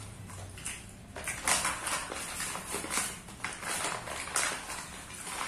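Close-miked eating sounds: wet chewing and lip smacks in irregular short bursts, mixed with the crinkle of the paper food wrapping being handled.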